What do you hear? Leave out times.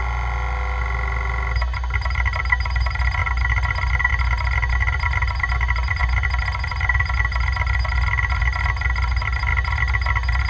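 Damaged Kalok KL-320 MFM hard drive, running on three heads with one arm cut off, seeking under a benchmark. First comes a rapid, uneven chatter of random seeks.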